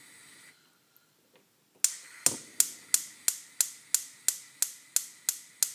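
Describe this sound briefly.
A brief hiss.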